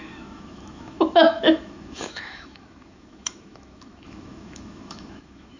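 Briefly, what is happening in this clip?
Wet mouth sounds of fingers being licked and sucked: small lip smacks and clicks.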